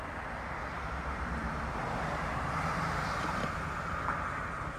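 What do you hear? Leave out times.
Roof tear-off job-site noise: a steady rumble and hiss with a few light knocks and clicks of tile debris and tools on the deck.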